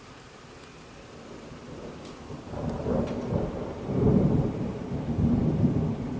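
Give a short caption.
A long roll of thunder over steady rain.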